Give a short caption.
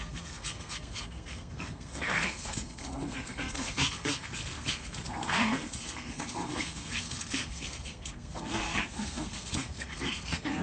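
Two small dogs, Chihuahua puppies, play-fighting, with short dog noises coming over and over at uneven intervals.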